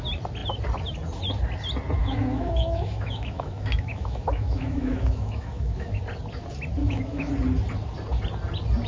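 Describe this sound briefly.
Pekin ducklings peeping: many short, high cheeps overlapping.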